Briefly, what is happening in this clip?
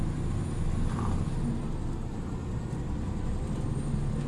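Scania OmniLink city bus running.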